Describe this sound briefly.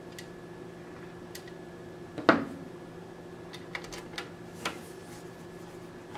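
Screwdriver turning screws into the sheet-metal underside of a Sannce DVR, fastening a 3.5-inch hard drive inside: scattered small clicks and ticks, with a few sharper metallic knocks as the case is handled.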